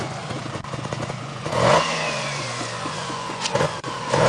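Off-road motorcycle engine revving on a muddy trail: a steady run, then a sharp rev about two seconds in that falls away slowly, and two short throttle blips near the end.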